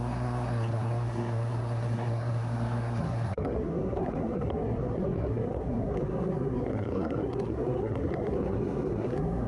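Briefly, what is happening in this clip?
Kubota compact excavator's diesel engine running steadily under work.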